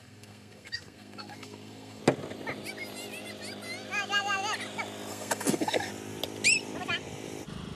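People yelling and cheering outdoors, with loud wavering shouts about four to five seconds in and again near seven seconds. A steady low hum runs underneath and cuts off suddenly near the end. A couple of sharp knocks come through.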